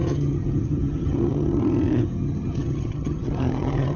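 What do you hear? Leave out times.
Enduro motorcycle engine revving up and dropping back again and again as it accelerates, changes gear and eases off, with occasional short knocks and rattles.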